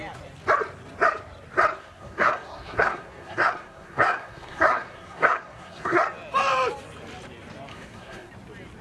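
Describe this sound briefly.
A protection dog barking steadily at a helper hidden in a blind: the hold-and-bark phase of a protection routine.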